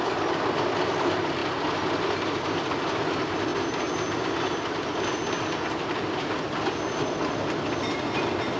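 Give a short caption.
Diesel locomotive's air horn sounding a chord.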